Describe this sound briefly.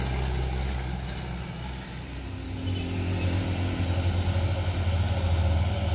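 Heavy trucks' diesel engines running hard as they climb a steep hill road, passing one after another.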